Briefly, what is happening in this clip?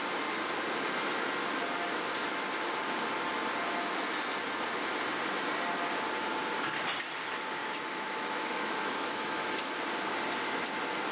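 Hydraulic die forging hammer's hydraulic system running with a steady hiss and drone and a few thin whining tones between blows.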